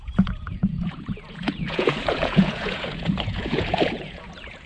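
A hooked carp thrashing at the surface alongside a kayak, splashing the water. It starts with scattered knocks, then a heavy burst of splashing about two seconds in that lasts around two seconds before it settles down.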